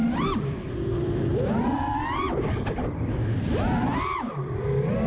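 FPV quadcopter's brushless motors whining, the pitch climbing and dropping sharply with three throttle punches, then holding steadier and lower near the end.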